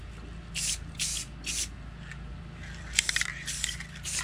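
Rust-Oleum 2X Ultra Cover aerosol spray paint can spraying in short hissing bursts of about half a second each: three in the first two seconds, then four more close together near the end, with a few sharp clicks among them.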